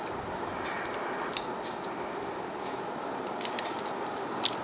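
Scattered small, sharp clicks and taps of hard plastic Lego Technic parts being handled, the loudest about one and a half seconds in and about four and a half seconds in, over a steady hiss.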